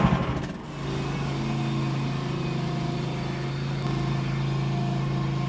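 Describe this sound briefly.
Gasoline engine of a portable bandsaw mill starting after a few clicks and knocks.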